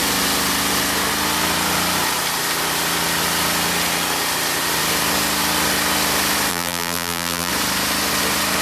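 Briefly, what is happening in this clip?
Eliet Snowbob 9018T snow blower's engine running steadily under load as it clears and throws snow.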